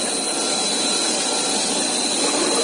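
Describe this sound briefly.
Machinery of a plastic profile extrusion line running: a steady mechanical noise with a constant high whine.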